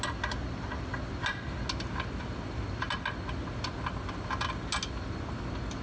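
Irregular sharp metallic clicks and taps of bolts and hand tools against the transmission housing as bolts are started by hand, over a low steady hum.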